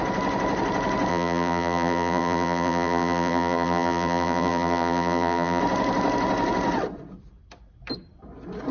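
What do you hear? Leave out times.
Janome 1050DC computerized sewing machine sewing a straight stitch.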